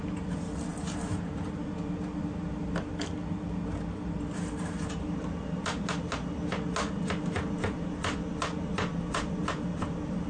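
Knife chopping on a cutting board: about a dozen sharp strokes, two to three a second, starting about halfway through and stopping near the end, over a steady low hum.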